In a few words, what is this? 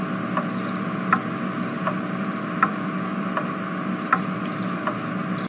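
clock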